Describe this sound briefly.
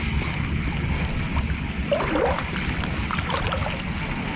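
Wind rumbling on the microphone.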